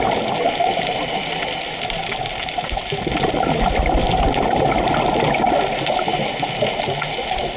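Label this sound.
water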